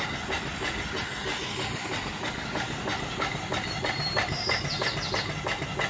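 Antique vertical single-cylinder steam engine (2-inch bore, 3-inch stroke) running on live steam: a fast, even chuffing of exhaust beats over a steady steam hiss.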